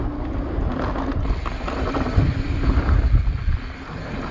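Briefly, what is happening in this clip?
Mountain bike riding fast down a dry dirt trail: wind buffeting the handlebar-mounted camera's microphone, tyres rumbling over hard-packed dirt, and the bike rattling and clicking over bumps, with a steady hum underneath.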